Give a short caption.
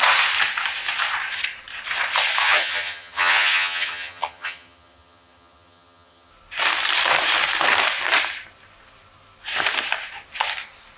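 Newspaper pages being turned and handled, the paper rustling and crinkling in separate bursts with short pauses.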